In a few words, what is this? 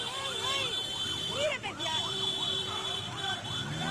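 siren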